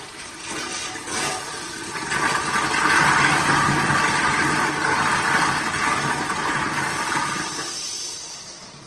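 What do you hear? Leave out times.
Toilet flushing.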